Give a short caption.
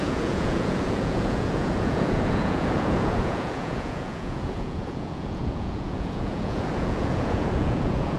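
Ocean surf breaking and washing on the beach, with wind rumbling on the microphone; the level swells and eases as the waves come in.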